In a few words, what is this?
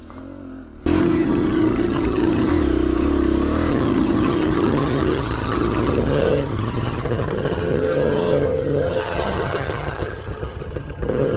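dirt bike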